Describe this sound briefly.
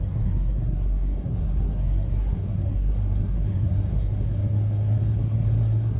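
Engine and road noise of a moving vehicle heard from inside its cabin: a steady low rumble throughout.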